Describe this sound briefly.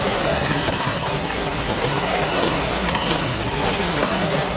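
Heavy rain beating steadily on a car.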